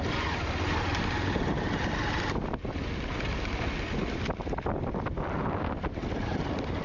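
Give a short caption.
Wind buffeting the camera microphone over a steady low rumble.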